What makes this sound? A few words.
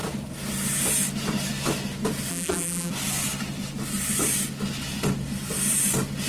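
breathing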